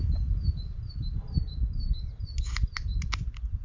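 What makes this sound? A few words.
songbird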